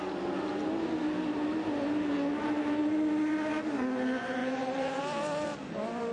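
Autocross race car engine running hard under full throttle, its pitch climbing and then dropping twice at gear changes, about three and a half seconds in and again near the end.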